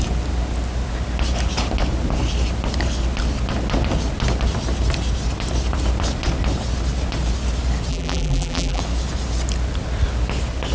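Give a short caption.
Chalk writing on a blackboard: a string of faint, irregular taps and short scratchy strokes as letters are written out.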